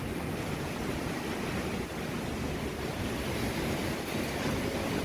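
Strong gusty wind ahead of a rainstorm rushing through the trees, a steady noisy rush with wind buffeting the microphone.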